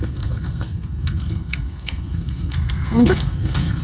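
Mouth sounds of people eating roasted chicken with their fingers: scattered sharp lip smacks and chewing clicks, several a second. About three seconds in there is a short vocal sound falling in pitch.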